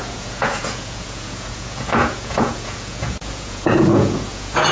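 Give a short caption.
Knife chopping walnuts on a bamboo cutting board.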